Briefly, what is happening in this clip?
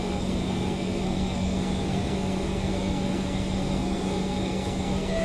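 Steady hum with a constant low tone from a Kawasaki C151 metro train standing at a platform with its doors open, its on-board equipment running while it waits.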